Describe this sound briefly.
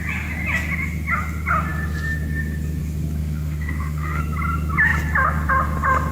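A flock of wild turkeys clucking and cutting as they feed.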